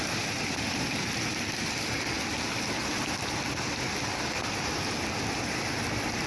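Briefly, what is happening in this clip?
Heavy rain pouring steadily onto a flooded road, an even hiss with a few sharp ticks scattered through.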